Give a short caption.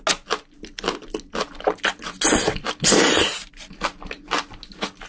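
Close-miked eating of spicy braised bean sprouts.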